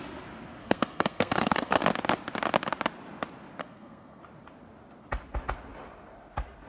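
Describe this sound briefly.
Aerial fireworks shells bursting.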